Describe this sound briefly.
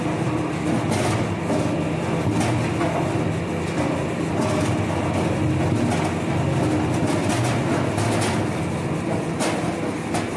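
Soap processing machine running steadily, its motor and turning shaft giving a low hum, with scattered light knocks as soap chips drop into the steel hopper.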